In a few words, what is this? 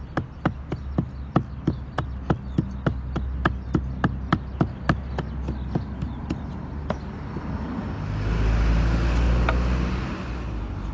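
knocking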